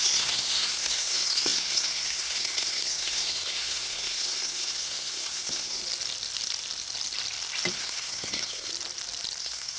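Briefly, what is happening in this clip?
Small-fish fritters sizzling in shallow oil in an aluminium kadai, with a perforated metal spatula scraping and tapping against the pan now and then. The sizzle slowly dies down over the stretch.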